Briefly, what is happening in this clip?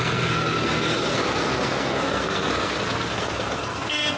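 Fendt Xylon tractor's diesel engine running as the tractor drives.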